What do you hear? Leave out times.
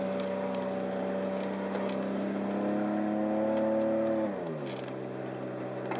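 Car engine and road noise heard from inside the cabin while driving.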